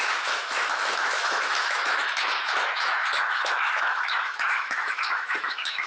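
Audience applauding, many hands clapping steadily; it cuts off suddenly near the end.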